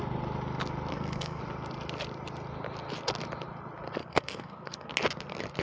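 Clear plastic shrink-wrap crinkling and crackling as it is picked at and peeled off a small cardboard product box, the crackles growing denser in the second half, over a low steady hum.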